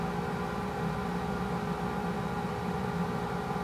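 A steady machine-like hum over a hiss, with several unchanging steady tones.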